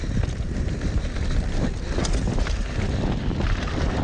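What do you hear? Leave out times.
Wind rushing over the microphone with the rumble, rattle and knocks of a downhill mountain bike running over a rough, rooty trail.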